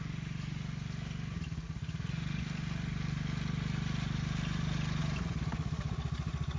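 Small engine of a child's four-wheeler (youth ATV) running at low speed, getting louder as it comes closer. Its note wavers about a couple of seconds in, and near the end the engine slows to a beat of separate pulses.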